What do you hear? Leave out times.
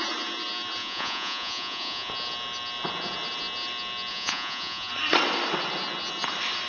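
Tennis balls being struck by a racquet and bouncing on an indoor hard court: a series of sharp, irregular pops that echo in a large hall, over a steady electrical hum.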